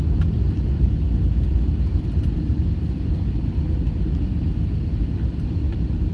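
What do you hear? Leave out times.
Steady low rumble of an Airbus A320-family airliner's jet engines and airflow, heard inside the cabin by the window over the wing on final approach.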